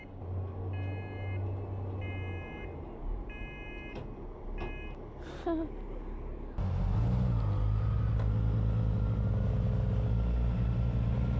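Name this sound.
reversing alarm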